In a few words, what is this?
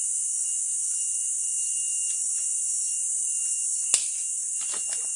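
insects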